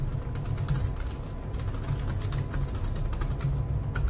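Typing on a computer keyboard: faint, irregular key clicks over a low steady hum.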